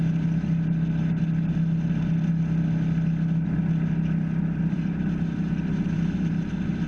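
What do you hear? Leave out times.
21-foot Chaparral H2O bowrider's sterndrive engine running steadily at cruising speed, a low even drone under a steady rush of wind and water past the bow.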